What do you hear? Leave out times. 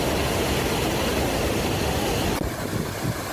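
Steady roar of Athirappilly Falls, a large waterfall close by.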